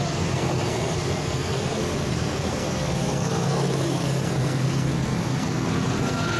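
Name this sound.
car engine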